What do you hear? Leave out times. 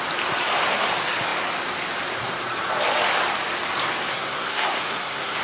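Steady rushing of running water, swelling and easing a little.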